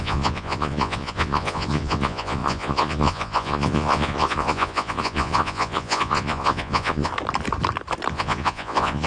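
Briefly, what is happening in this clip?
Hooves of a Tennessee Walking Horse striking asphalt pavement in a steady, even four-beat walking gait, a continuous run of clip-clop hoofbeats.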